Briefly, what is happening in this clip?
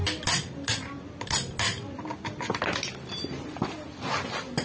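Metal chainsaw engine parts and hand tools clinking and knocking as they are handled and set down on a concrete floor: a run of separate sharp clinks, irregularly spaced.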